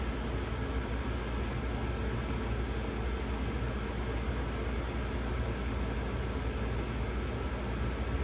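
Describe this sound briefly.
Steady, unchanging background hiss with a low hum underneath, such as a fan or air conditioning running; no distinct events stand out.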